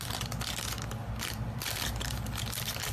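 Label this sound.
plastic bag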